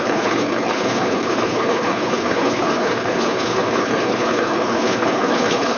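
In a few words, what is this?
machine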